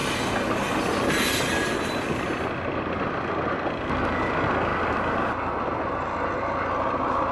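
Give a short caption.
Freight train rolling past: a steady rumble of cars and wheels.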